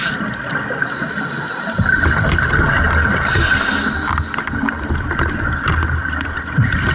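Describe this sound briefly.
Scuba diver breathing through a regulator underwater.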